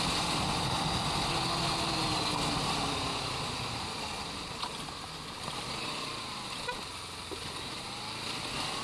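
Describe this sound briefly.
Motorcycle engine running under way with wind rush, heard from a chest-mounted action camera on the rider.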